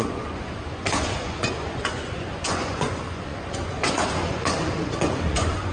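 Badminton rackets striking a shuttlecock in a fast doubles rally: a dozen or so sharp hits, irregularly spaced about half a second apart, over the steady background noise of a large sports hall.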